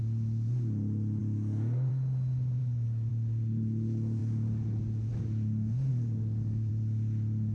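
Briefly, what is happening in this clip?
Jet ski engine running steadily at speed.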